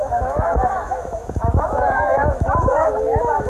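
Several women's voices chatting in the background, with irregular footsteps of shoes on a paved path.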